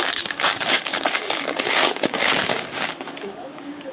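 Foil trading-card pack wrapper crinkling as it is torn open and handled, a dense crackle that dies down about three seconds in.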